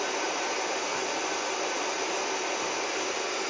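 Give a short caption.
Countertop high-speed blender puréeing a green watercress sauce. The motor rises in pitch as it spins up, runs loud and steady.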